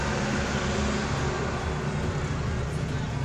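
Road traffic noise: vehicle engines running with a steady rumble.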